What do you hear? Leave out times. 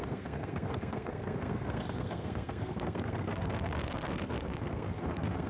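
Wind buffeting and crackling on the microphone over the steady rush of a motorboat running at speed across open water.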